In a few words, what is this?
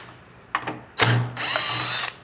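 cordless drill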